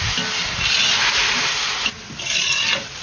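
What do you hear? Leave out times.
Capsicum and tomato sabzi with freshly added ground spices sizzling in a pan and stirred with a spatula.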